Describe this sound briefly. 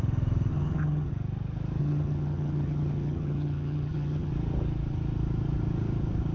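Motorcycle engine running as it rides along the road, its pitch shifting with the throttle.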